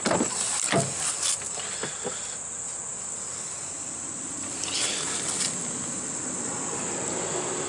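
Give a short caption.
Steady high-pitched chirring of insects.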